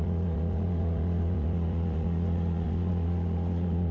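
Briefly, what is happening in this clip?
Polaris RZR side-by-side engine running at a steady trail speed, heard from the open cab.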